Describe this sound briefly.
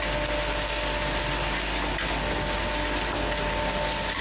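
Vacuum running with a steady whine and hiss, its wide corrugated hose sucking up hay and dirt from wooden floorboards, with scattered sharp clicks of debris going through.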